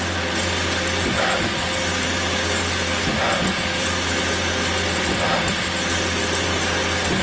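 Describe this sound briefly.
CNC-converted South Bend SB1001 lathe running a multi-pass threading cycle: steady spindle and motor hum.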